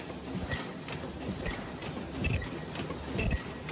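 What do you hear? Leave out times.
Automatic paper cup forming machine running, its indexing turret and forming mechanism clacking in a steady, rapid rhythm of sharp knocks.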